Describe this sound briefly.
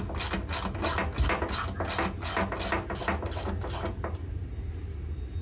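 Hand ratchet wrench clicking as bolts are run down on the mower deck.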